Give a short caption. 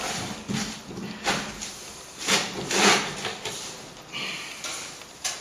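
A plastering trowel scraping and tapping in short, irregular strokes as sand-and-plaster render is worked and spread into an electrical chase in the wall.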